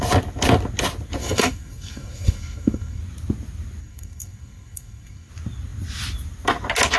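Screwdriver turning a tight Phillips screw out of a plastic computer back housing: a run of sharp clicks and creaks, the loudest about one and a half seconds in, then faint ticks and another short cluster of clicks near the end.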